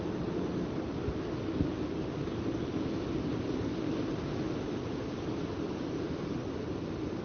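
Sea surf breaking on a sandy beach, a steady wash of noise, with wind buffeting the microphone.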